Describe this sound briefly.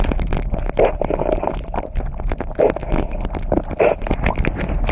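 Underwater sound picked up through an action camera's waterproof housing: a steady run of irregular clicks, knocks and crackles as the diver swims along the seabed.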